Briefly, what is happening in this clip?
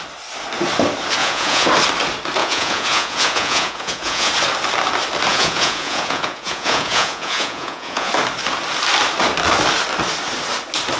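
Inflated latex balloons rubbing and knocking against each other as a cluster is twisted and pressed together by hand, with many small scattered clicks.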